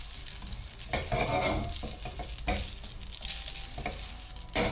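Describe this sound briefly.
Spaghetti and fried bacon sizzling in a nonstick wok while being stirred with a spatula, with louder scrapes of the spatula against the pan now and then.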